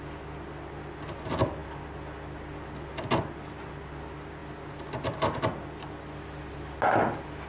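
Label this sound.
chisel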